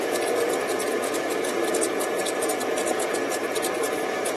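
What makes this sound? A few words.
vegetable peeler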